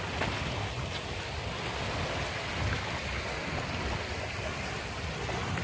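Wind buffeting the microphone over a steady rush of water, with a few faint ticks.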